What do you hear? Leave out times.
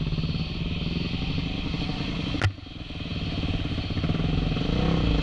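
Dirt bike engines idling and running at low revs, steady.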